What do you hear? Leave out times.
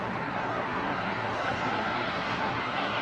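Steady engine noise: an even wash of sound with a faint low hum underneath.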